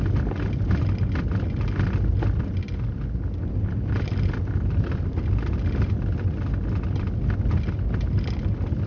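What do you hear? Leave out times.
Car driving over a cobblestone street, heard from inside the cabin: a steady low rumble of the tyres on the stones with a dense rattle of small clicks.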